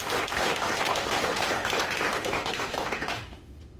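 Audience applauding: dense, steady hand clapping that dies away quickly about three and a half seconds in.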